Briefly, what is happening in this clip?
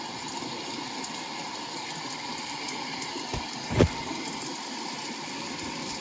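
A steady rushing hiss with a few sharp clicks and knocks from handling a model bus's cardboard-and-plastic display box.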